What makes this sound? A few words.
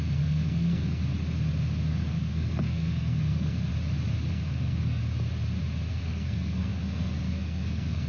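rumble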